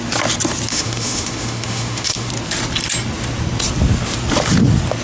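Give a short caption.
Handling noise: scattered light clicks and crinkles as a straight razor in a clear plastic sleeve is put down and a plastic-wrapped patch is picked out of a cardboard box.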